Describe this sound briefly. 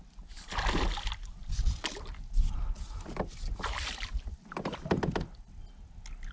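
A hooked bass thrashing and splashing at the surface beside a kayak as it is played toward the net, with four or five separate splashes.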